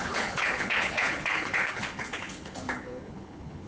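A small audience clapping by hand, the claps dying away about three seconds in.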